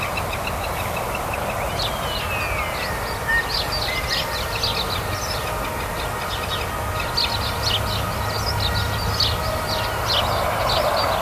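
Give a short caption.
Distant outdoor background: a steady low rumble of far-off traffic.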